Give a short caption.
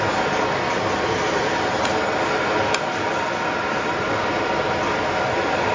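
Steady roar of a high-pressure gas wok burner under a pan of sukiyaki, with a few light clinks of a metal ladle against the pan.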